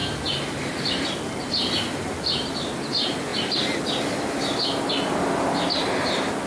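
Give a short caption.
Small birds chirping.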